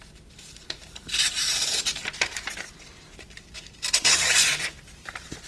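A very sharp Wharncliffe slip-joint blade (Jack Wolf Feel Good Jack) slicing through a sheet of paper: two soft slicing strokes, the first about one and a half seconds in, the second at about four seconds.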